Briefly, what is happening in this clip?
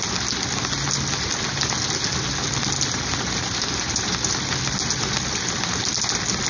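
Steady rain shower falling, dense with the crisp ticks of individual drops hitting nearby surfaces.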